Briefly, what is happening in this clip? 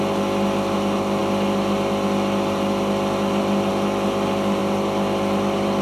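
Siemens iQ1430 washing machine spinning its drum at a steady 1000 rpm in the intermediate spin after the first rinse: an even motor hum and whine that holds the same pitch throughout.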